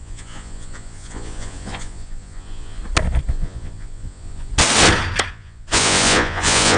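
Uzi submachine gun firing three short bursts in quick succession, starting about four and a half seconds in, after a few light clicks as the gun is handled and aimed.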